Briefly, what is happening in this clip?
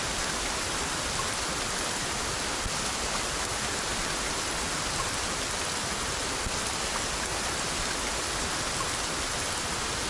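Steady rain falling: an even hiss with no separate drops standing out, most of it high in pitch.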